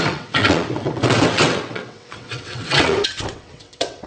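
VW Type 1 magnesium engine case half being shifted and slid on a workbench: metal scraping and clunking over the first few seconds, then two sharp knocks near the end.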